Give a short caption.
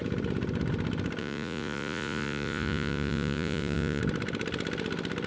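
Single-cylinder Kubota diesel of a two-wheel walking tractor running hard under load with a fast, even chugging, pulling a loaded trailer through mud.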